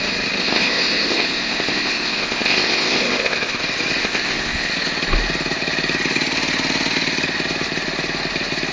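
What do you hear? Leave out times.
Enduro dirt bike engine running on a trail.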